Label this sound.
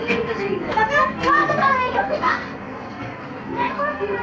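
animal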